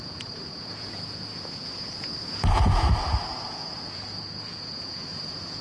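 Crickets chirping in a steady high trill, broken about two and a half seconds in by a single heavy thump that dies away within a second.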